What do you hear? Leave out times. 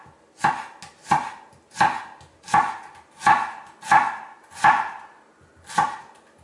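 Chef's knife slicing red onion into strips on a bamboo cutting board.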